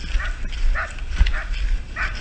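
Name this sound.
dog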